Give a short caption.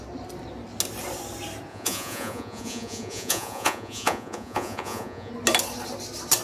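A metal spoon stirring and scraping a thick egg curry in a metal pot, with irregular clinks as the spoon knocks against the pot's sides.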